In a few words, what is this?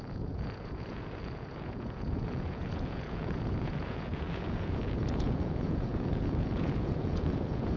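wind noise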